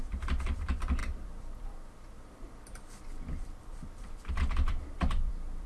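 Quick clicks from computer keyboard keys and a mouse button, in two short clusters: one in the first second and another between about four and a half and five and a half seconds in.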